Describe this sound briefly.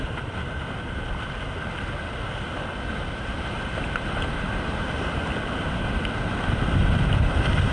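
Wind on the microphone over ocean water and breaking surf: a steady rushing noise.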